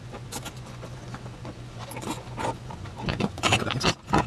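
Plastic zip tie being handled and pulled tight around a wiring harness: light scraping and ticking of the strap, then a quick run of ratchet clicks and two sharp louder clicks about four seconds in.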